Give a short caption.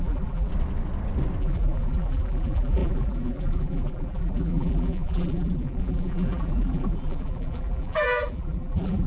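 Volvo B11R coach's six-cylinder diesel engine and road noise running steadily on the move.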